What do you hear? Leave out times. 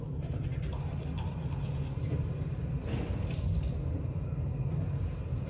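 Water running from a tap into a sink, its hiss stopping and starting a few times over a steady low hum.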